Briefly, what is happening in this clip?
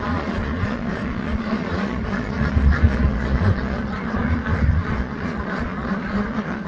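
A large flock of domestic ducks quacking all at once: many overlapping quacks merge into a steady, unbroken din.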